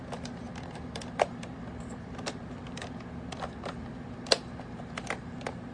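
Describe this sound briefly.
Irregular plastic clicks and clacks from vintage Transformers G1 toys being handled and worked: a toy truck trailer's parts and the Hot Rod car.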